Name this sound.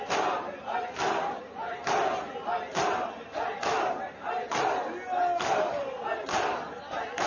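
chest-beating crowd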